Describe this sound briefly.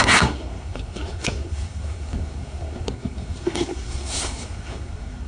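Japanese handsaw crosscutting a bark-covered stick by hand.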